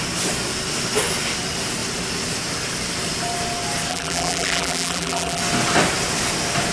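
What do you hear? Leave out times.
Knife filleting a mahi mahi on a wooden cutting board: a few short sharp knocks and scrapes of the blade against the board, over a steady background hum.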